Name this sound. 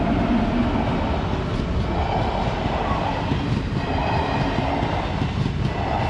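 train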